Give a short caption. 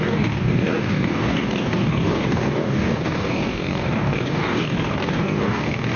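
Many motor scooters and small motorcycles running at low speed in a slow-moving pack, their engines blending into a loud, continuous drone.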